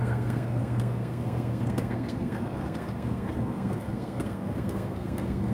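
Footsteps on a concrete sidewalk, faint and irregular, over a steady low hum.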